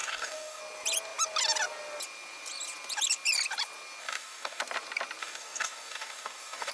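Cast-iron steering box parts of a 1948 Willys truck being handled on a workbench: irregular small metal clicks and knocks, the loudest about one and a half seconds in, mixed with short squeaks whose pitch slides up or down.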